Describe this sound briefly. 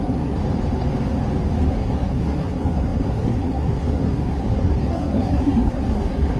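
Steady engine and road noise heard inside a vehicle's cabin at highway speed: a low, even drone.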